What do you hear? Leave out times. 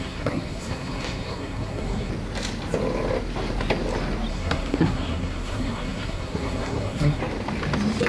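Hushed theatre hall during a pause on stage: steady low room noise and hum, with a few small clicks and knocks and faint murmuring.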